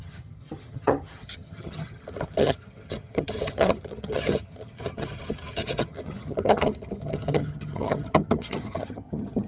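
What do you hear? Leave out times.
Irregular knocks, clatter and scraping of tools and plumbing fittings as a boat's marine toilet plumbing is unscrewed and pulled out.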